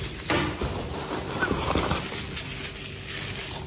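Handling noise: a light knock about half a second in, then soft rustling and small clicks as a vintage Kenner Super Powers plastic action figure is lifted out of a cardboard box and turned in the hands.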